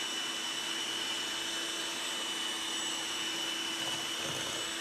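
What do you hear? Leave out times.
Electric hand mixer running, its beaters churning thick batter in a bowl.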